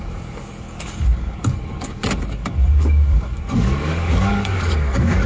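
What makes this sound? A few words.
car engine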